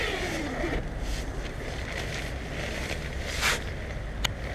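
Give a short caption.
Tent door zipper drawn open in one long pull.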